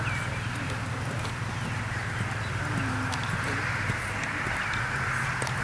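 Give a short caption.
Steady outdoor background noise: a low hum and an even hiss, broken by a few sharp, isolated clicks.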